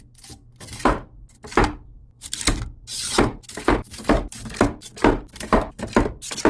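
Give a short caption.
Foil-wrapped aerial firework shells being handled and dropped one after another into fiberglass mortar tubes in a wooden rack.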